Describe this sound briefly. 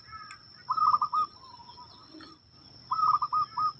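Zebra dove (perkutut) cooing.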